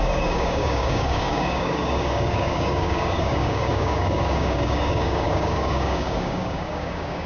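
Komatsu hydraulic excavator's diesel engine running under load as it swings a full bucket, a steady low rumble. The rumble drops off about six and a half seconds in and the sound grows a little quieter.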